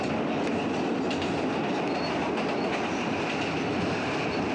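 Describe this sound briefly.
Alstom R160 subway car running at speed through a tunnel, heard from inside the car: loud, steady noise of steel wheels on rail, with a few short, faint high squeaks.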